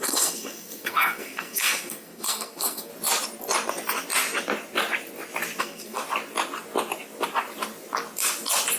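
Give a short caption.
Close-up chewing and mouth smacking of a person eating rice and curry by hand, with crunchy bites. Sharp little clicks and crackles follow each other quickly throughout.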